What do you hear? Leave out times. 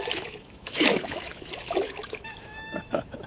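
Small jack pike splashing and thrashing in the shallow water at the bank's edge as it is drawn in on the line and grabbed by hand.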